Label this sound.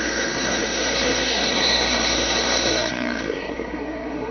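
engraving tool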